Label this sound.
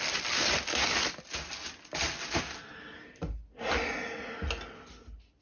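plastic bag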